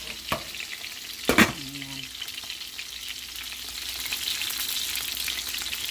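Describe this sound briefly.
Chicken thighs frying in oil in a stainless steel skillet.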